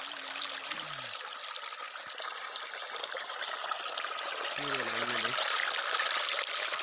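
Shallow stream flowing over stones close to the microphone: a steady, loud rush of water. A voice speaks briefly twice underneath it.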